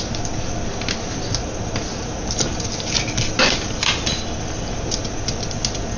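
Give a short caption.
Paper stickers and planner pages being handled, peeled and pressed down by hand.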